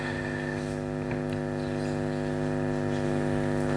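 Steady electrical mains hum from the sound system: a constant buzzing drone made of a stack of even tones.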